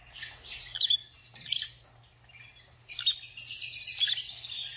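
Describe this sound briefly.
Lovebirds chirping and chattering: a steady run of short, high-pitched calls, with bursts of denser, rapid chatter now and then.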